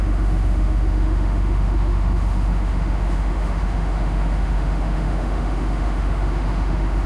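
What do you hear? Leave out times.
Steady low droning hum of machinery running aboard the ship.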